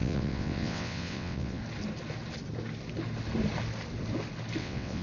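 Water splashing and churning as an elephant wades through it close by, with a faint steady low hum underneath.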